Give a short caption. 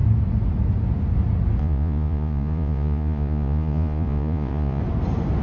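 New York City subway train rumbling through the station.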